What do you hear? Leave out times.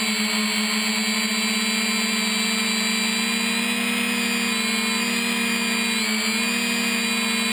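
3DR Iris+ quadcopter's electric motors and propellers whining steadily in flight, heard close up through the drone's own camera, the pitch rising and dipping slightly as the motors adjust.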